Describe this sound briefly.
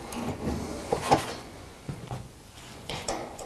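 Light clicks and taps of plastic washer suspension-rod bearing parts handled on the sheet-metal cabinet frame.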